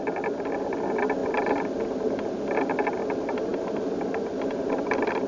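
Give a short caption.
A bicycle rolling over concrete paving slabs, heard through a camera mounted on the bike: a steady rolling rumble with frequent rattling clicks from the bike and the camera mount.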